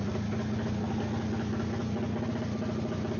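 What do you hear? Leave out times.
A drag-race motorcycle engine of 350 cc idling steadily throughout, with voices over it.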